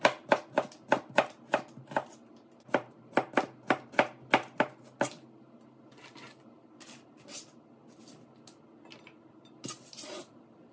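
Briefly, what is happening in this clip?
A knife slicing a cucumber on a thin cutting mat.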